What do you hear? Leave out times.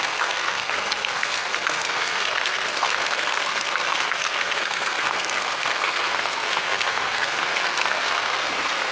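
Water running down an open split-guadua bamboo channel and pouring from a wooden spout.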